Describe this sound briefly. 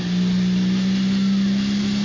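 Turbocharged diesel engine of a Limited Pro Stock pulling tractor running hard under load down the pulling track, its pitch climbing slowly.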